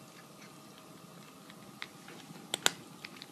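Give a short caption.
Two cats chewing dry kibble from a stainless steel bowl: a scatter of small crunches and clicks.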